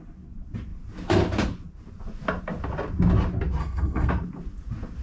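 Metal parts and tools being handled at a lathe: a sharp metal clunk about a second in, then scattered knocks and rattles.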